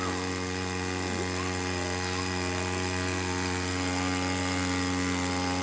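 Floating pontoon water pump running steadily at a constant speed, with the rushing hiss of the strong water jet it drives through a fire hose.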